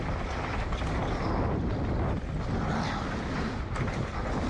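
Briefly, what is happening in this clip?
Wind buffeting the microphone during a fast downhill mountain bike run, with the rattle and knocks of the bike and its tyres over a rough dirt trail.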